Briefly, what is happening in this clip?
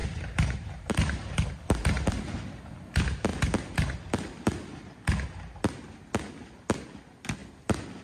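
Aerial firework shells bursting in a display: sharp bangs, each trailing off in an echoing rumble.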